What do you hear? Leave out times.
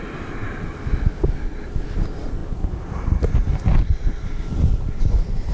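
Rustling, shuffling and small knocks of body movement picked up close on a clip-on microphone.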